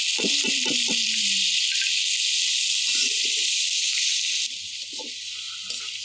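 Washed, drained polao rice sizzling as it goes into hot oil in a wok and is stirred. A steady hiss that drops abruptly to a quieter hiss about four and a half seconds in.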